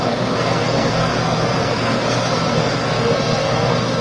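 Steady whir of a ventilation fan running without a break.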